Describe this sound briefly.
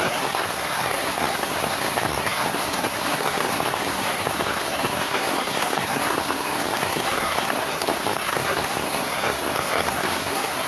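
Steady rain falling on a thatched roof of dried lontar palm leaves: an even hiss of countless drops that never lets up.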